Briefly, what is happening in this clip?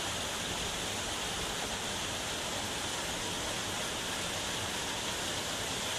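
Steady rush of a mountain stream tumbling over rocks.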